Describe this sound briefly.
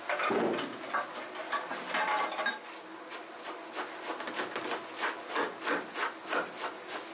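Ramen-kitchen prep work.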